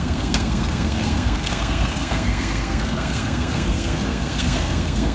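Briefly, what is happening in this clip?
Wind buffeting the microphone as a steady low rumble, with a few faint clicks.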